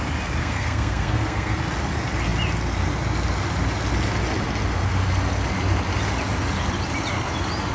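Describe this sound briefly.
Wind buffeting the microphone in uneven low rumbles over a steady rushing hiss.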